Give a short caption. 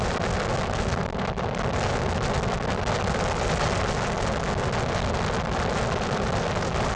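Strong wind buffeting the microphone in a loud, steady rush, the wind strong enough to blow a waterfall back up its cliff.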